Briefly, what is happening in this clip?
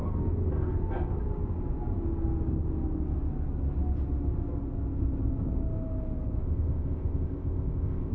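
JR 115 series electric multiple unit rumbling along the track, with rail-joint clicks scattered throughout.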